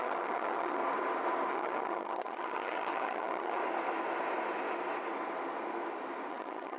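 Road and tyre noise inside a moving car's cabin: a steady rushing hum that fades gradually from about one and a half seconds in as the car slows for a red light ahead.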